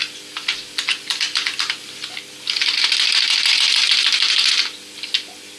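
DesertWest plastic air-vent phone holder with a smartphone clamped in it, clicking as it is handled, then rattling rapidly for about two seconds as it is shaken hard. The phone stays held in its grip.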